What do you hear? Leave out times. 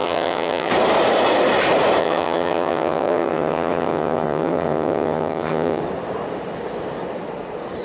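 A long JR Freight container train hauled by an EF210 electric locomotive passing at speed.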